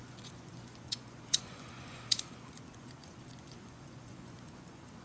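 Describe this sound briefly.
Lock pick working the pins inside a small lock cylinder under a tension wrench: faint, irregular little clicks and scrapes.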